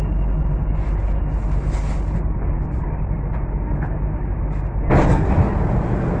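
Dubai Metro train's steady low rumble as it slows and stops in a station. About four and a half seconds in there is a brief, louder rushing hiss as the doors slide open.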